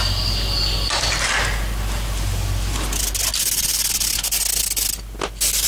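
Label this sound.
aerosol spray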